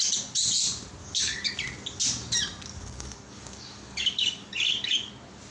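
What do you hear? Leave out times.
A flock of budgerigars chattering and warbling, rapid strings of high chirps and squawks overlapping almost without pause.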